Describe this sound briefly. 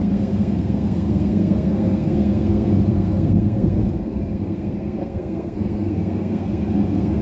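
A steady low engine drone over outdoor background noise.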